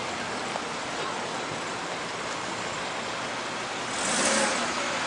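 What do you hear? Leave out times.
Road traffic noise on a city street: a steady hiss of tyres.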